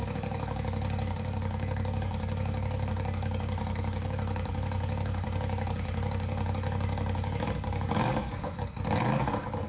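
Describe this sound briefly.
Polaris RZR Pro XP's turbocharged twin-cylinder engine cold-started with its homemade exhaust cutout open.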